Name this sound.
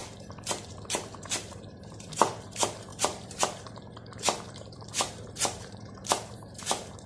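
knife chopping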